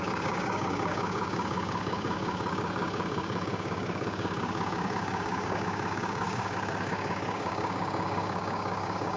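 Engine of a 1976 Linde forklift running steadily as the forklift creeps forward pushing a heavy tipping bunker.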